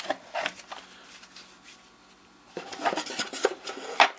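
Stacks of Cards Against Humanity cards handled and packed into a cardboard storage box: rustling, sliding and tapping of card against card and cardboard. There is a quieter lull in the middle, and a sharp tap just after four seconds.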